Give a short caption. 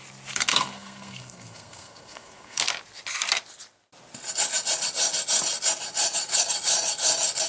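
Stiff brush scrubbing the rusty metal body shell of a 1:18 scale model car.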